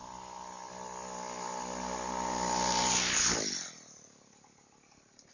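Two-stroke chainsaw engine on a homemade scooter running steadily as it approaches, growing louder, then passing close by about three and a half seconds in, its pitch dropping sharply as it goes away and fades.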